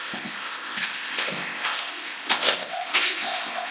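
Ice hockey play in an arena: a steady hiss of skates on the ice broken by several sharp knocks and scrapes from sticks, puck and skates, the loudest about two and a half seconds in.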